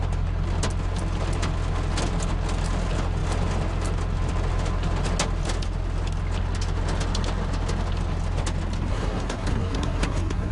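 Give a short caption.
Rain and small hail drumming on a vehicle's windshield and roof, with many sharp separate hail strikes.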